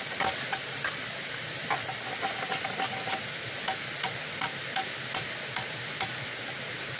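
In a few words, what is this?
knocking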